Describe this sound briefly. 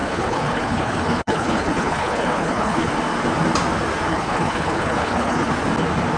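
Steady din of cotton spinning-mill machinery running, a dense even noise with a faint low hum.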